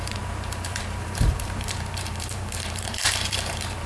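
Trading cards and their packaging being handled by hand: faint rustling and light clicks, a dull bump about one and a half seconds in, and one louder crinkling rustle about three seconds in. A faint steady hum sits underneath.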